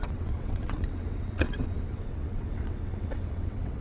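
Metal light fixture being forced by hand: a few sharp clinks and creaks of its metal frame, the clearest near the start and about one and a half seconds in, over a steady low rumble.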